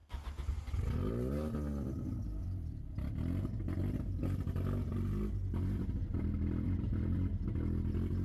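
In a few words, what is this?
car engine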